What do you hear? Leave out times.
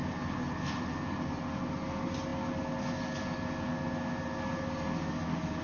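Oil press machine running steadily for sesame and rapeseed.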